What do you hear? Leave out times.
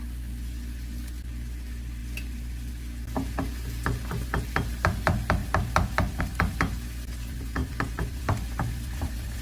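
Shrimp, vegetables and eggs frying in a nonstick frying pan with a steady sizzle. A wooden spatula taps and scrapes against the pan in quick runs of knocks as the eggs are scrambled.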